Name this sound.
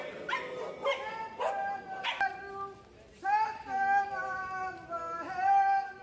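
dog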